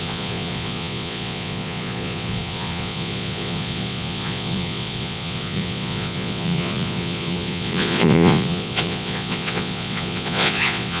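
A faint steady hiss with one loud, short thump about eight seconds in, followed by a few light clicks and taps.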